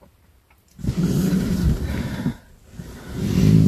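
A person's long sigh, breathy and partly voiced with a low hum, followed about a second later by a rising breath in.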